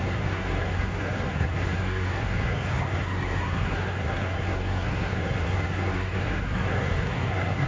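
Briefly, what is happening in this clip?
Tractor engine running at a steady speed as the tractor is driven across a tilled field, heard from the driver's seat as an even, unbroken low drone.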